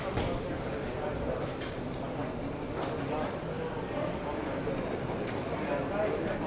Frankfurt (Main) Flughafen Regionalbahnhof, Hugo-Eckener-Ring, Frankfurt am Main, Deutschland - Corona Test STation
A new moment at the airport in September 2020 was the Corona Test Station, where travellers could make a test after coming from anohter area. It is heard how people are explaining how the procedure is functioning, where they get the result of the test, other travellers are discussing in chinese and other languages.